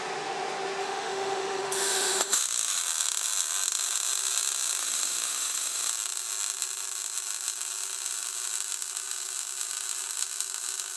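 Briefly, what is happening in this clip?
A few sharp metallic clinks over a steady hum.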